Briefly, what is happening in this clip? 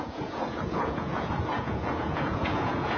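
Ship's anchor chain running out over the windlass: separate clanks of the links come faster and faster and merge into a continuous loud rattle. The chain is running away out of control.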